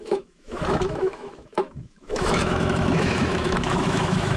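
The dinghy's outboard motor running steadily, coming in about halfway through, after two sharp knocks and some shuffling.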